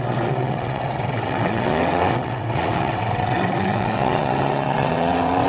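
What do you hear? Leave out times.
Demolition derby car engines revving hard, the pitch climbing and falling.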